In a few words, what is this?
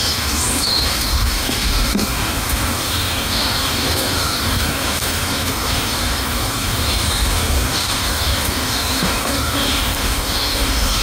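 hive tool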